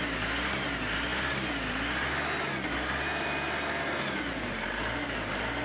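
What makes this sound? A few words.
factory machinery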